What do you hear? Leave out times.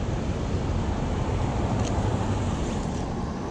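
City street traffic: a steady, low rumble of passing vehicles.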